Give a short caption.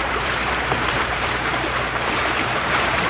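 Steady rushing of flowing river water, an even hiss with no distinct events.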